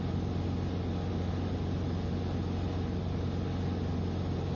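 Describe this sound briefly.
Sonex light aircraft's engine and propeller droning steadily in level flight, heard from inside the cockpit, with a thin steady high whine above the drone.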